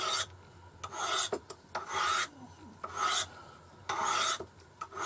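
Knife blade drawn along a honing steel (musat), six scraping strokes about one a second as the edge is honed.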